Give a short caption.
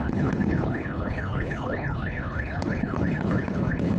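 Aerial fireworks going off in clusters of bangs and crackling, loudest in several stretches through the display.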